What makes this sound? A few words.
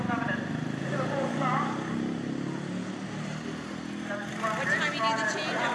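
lawn mower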